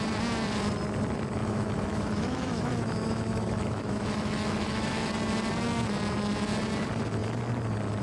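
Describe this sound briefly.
Small quadcopter drone's propellers and motors buzzing steadily close to the microphone, the pitch shifting up and down a little as it manoeuvres.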